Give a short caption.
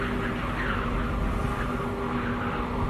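Dark ambient horror film score: long held drone notes.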